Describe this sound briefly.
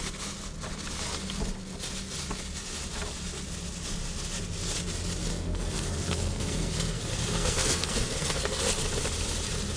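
Close rustling and scraping of cat fur brushing against the camera's microphone as the cats press against it.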